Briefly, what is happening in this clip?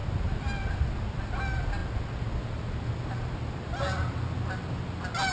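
Distant birds calling: a string of short calls in loose groups.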